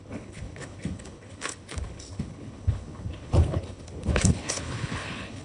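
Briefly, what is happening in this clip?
A rabbit chewing and tearing a leaf of Chinese broccoli (gai lan): a quick, irregular run of crisp crunching clicks, with a few louder bites and short pauses.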